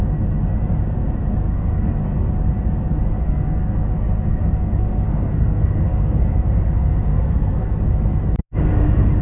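In-cab road noise of a Volvo FH460 truck cruising at motorway speed: its 13-litre six-cylinder diesel and tyres make a steady low rumble. Over the rumble sits a faint thin steady whistle, which the driver puts down to the cab's air blower, still whistling after a repair. The sound cuts out for a moment near the end.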